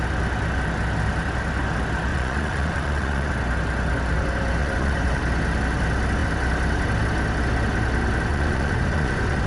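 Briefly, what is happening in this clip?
Steady low hum of idling vehicle engines outdoors.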